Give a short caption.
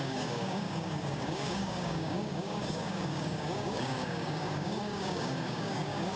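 Rotax 125 Max DD2 two-stroke kart engines running in a group, idling and being blipped so that the pitch keeps rising and falling, several engines overlapping.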